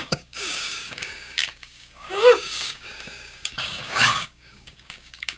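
A woman's pained vocal reactions to the burn of a Carolina Reaper pepper: a long breathy exhale about half a second in, a short wavering groan a moment later, then another sharp breath.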